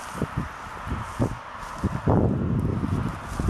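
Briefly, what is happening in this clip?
Handling noise from a handheld camera being carried around on grass: a few knocks and footfalls.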